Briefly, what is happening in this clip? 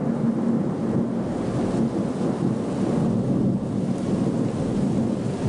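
Heavy thunderstorm.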